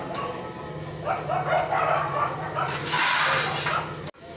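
Sheet metal and a steel square scraping across a worktable for about a second, three seconds in, the loudest sound here.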